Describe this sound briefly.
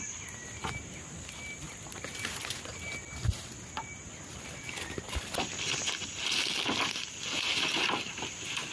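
Cut bamboo poles knocking and clacking against each other as they are handled and tied into a bundle, with rustling and crunching from dry leaf litter.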